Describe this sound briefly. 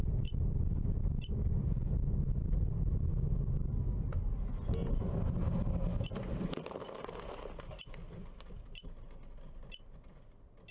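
Steady road and engine rumble inside a moving car, picked up by a dashcam.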